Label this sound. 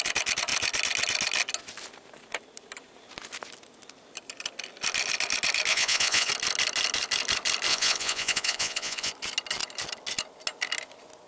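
power driver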